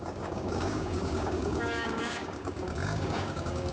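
Škoda rally car's engine revving as the car drives down off a wooden start ramp, with a voice talking over it.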